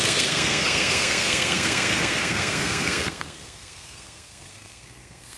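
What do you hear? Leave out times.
An anar (flower-pot fountain firework) burning, its spray of sparks making a loud, steady rushing hiss.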